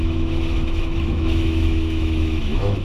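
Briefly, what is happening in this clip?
Ferrari F430 Spider's V8 engine cruising steadily.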